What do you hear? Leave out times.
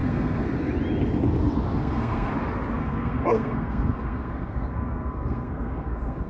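Outdoor waterfront ambience: a steady low rumble with a faint steady hum.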